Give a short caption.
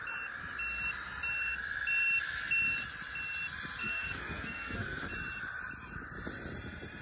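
Radio-controlled scale Volvo L260H wheel loader running with a steady hum.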